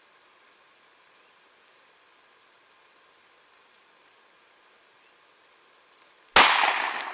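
A single pistol shot from a Glock 22 firing a .40 S&W round, near the end, its report dying away over about a second.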